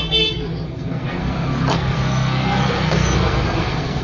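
Road traffic rumbling steadily, with a short vehicle horn toot at the start and two sharp clicks later on.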